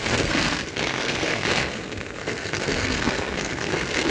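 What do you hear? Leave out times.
Heavy rain of a hailstorm falling in gusty wind, the hiss rising and falling with the gusts.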